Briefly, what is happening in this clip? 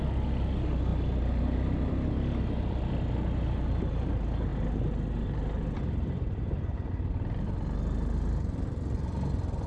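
A motor vehicle's engine running continuously, its pitch shifting a little now and then, with a thin steady whine above it.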